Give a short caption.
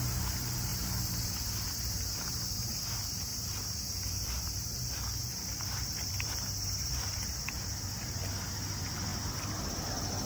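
A steady, high-pitched chorus of insects, with soft footsteps on grass underneath.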